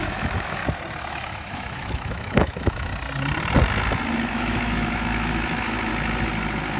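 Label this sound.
backhoe loader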